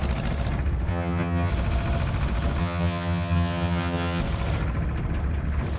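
SAME tractor's diesel engine running steadily under way, towing a trailer, with rattling and knocking from the trailer over the rough dirt track.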